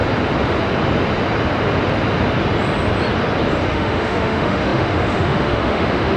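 Steady rush of a mountain river flowing, with a few short, faint high bird chirps about three to five seconds in.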